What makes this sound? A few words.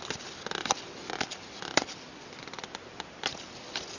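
trading cards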